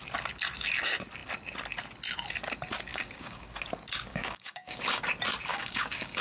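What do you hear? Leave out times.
Close-miked eating of spicy cold bibim noodles with aged kimchi: steady wet chewing with crisp crunches, broken by a few loud slurps of noodles.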